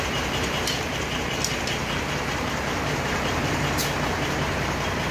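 Band sawmill machinery running steadily without cutting yet, with a few light clicks about a half, one and a half and three and a half seconds in.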